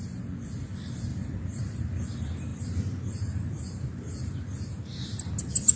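Bananaquit (sibite) singing. After a few seconds of faint, scattered high chirps, a rapid run of very high, thin notes starts about five seconds in.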